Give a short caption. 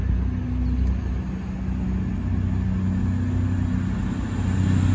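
Two coupled CrossCountry Class 220 Voyager diesel-electric trains pull away and pass over a level crossing.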